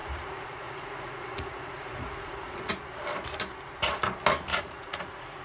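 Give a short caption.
Light clicks, taps and rustles of small fly-tying tools being handled at the vise.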